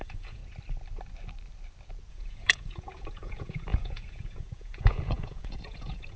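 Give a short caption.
Muffled underwater river sound heard through a submerged action camera: a steady low rumble of the water and the diver's movement, with scattered sharp clicks and knocks.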